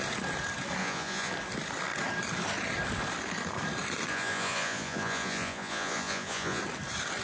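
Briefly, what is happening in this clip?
Ice skate blades gliding and scraping on rink ice: a steady rushing noise broken by many short scrapes.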